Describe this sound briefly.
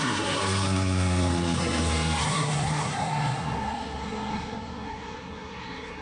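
Low-flying geological survey plane passing overhead.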